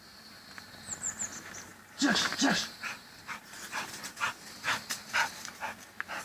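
Bulldog-type dog giving two short barks about two seconds in, then panting hard, about two breaths a second.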